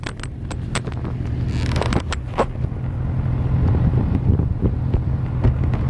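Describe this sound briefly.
Motorcycle engine running at low speed under the rider, its note holding low and steady.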